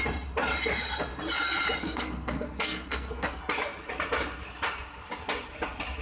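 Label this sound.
train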